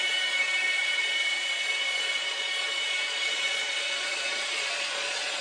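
DeWalt compact router on an X-Carve CNC machine running at speed while milling a slot in a hardwood board: a steady whine of several high tones over a continuous rush of noise.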